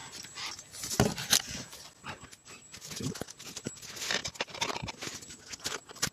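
Handling noise from hands and tools working on parts in a car's engine bay: scattered clicks, knocks and rustles, with the sharpest knocks about a second in and again near the end.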